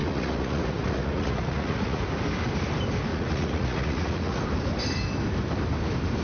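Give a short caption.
Freight train of boxcars and a tank car rolling past: a loud, steady rumble of steel wheels with clickety-clack over the rail joints. Brief high wheel squeals break through several times.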